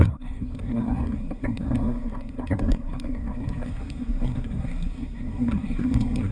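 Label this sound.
sailboat hull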